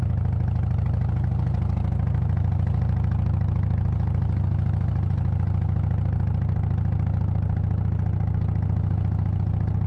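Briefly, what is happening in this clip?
Harley-Davidson Breakout's V-twin engine running steadily under way at low speed.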